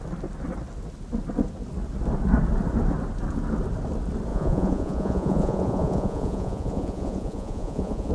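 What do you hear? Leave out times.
Steady rain with rolling thunder, the rumbles swelling several times.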